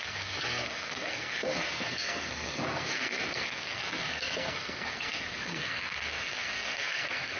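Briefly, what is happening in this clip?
Mustard greens stir-frying in a pan, sizzling steadily.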